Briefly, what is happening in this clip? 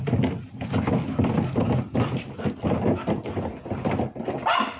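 Dogs barking and whining over an irregular clatter.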